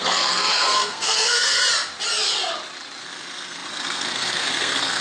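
Pigs squealing: three harsh squeals, each under a second, in the first three seconds, over a steady hiss.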